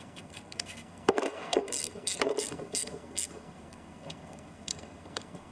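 Ratchet wrench and tools working on metal, tightening the bolts of a pneumatic exhaust power valve on an Aprilia RS 125 two-stroke cylinder. A few faint clicks come first, then a run of sharper knocks and clicks from about one and a half to three and a half seconds in.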